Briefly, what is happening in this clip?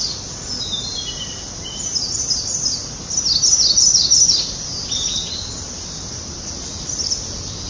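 Hill-forest ambience of birds and insects.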